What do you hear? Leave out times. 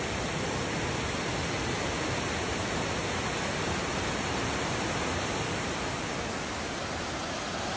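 Waterfall pouring and cascading over rocks.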